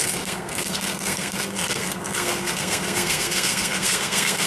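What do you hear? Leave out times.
A knife sawing through the crisp, flaky puff-pastry crust of a baked beef Wellington, crackling and crunching in uneven spells with short pauses. A faint steady hum runs underneath.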